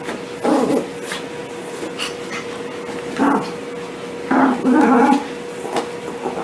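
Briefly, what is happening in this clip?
Puppies growling in play.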